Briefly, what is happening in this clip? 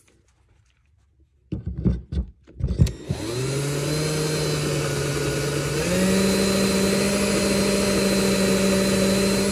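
Handheld power drill driving a number 31 carbide bit into a nitrided gas block and barrel through a drilling jig's bushing.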